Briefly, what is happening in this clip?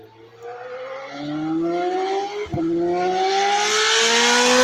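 GP2 racing car's 4.0-litre V8 accelerating up the straight and past.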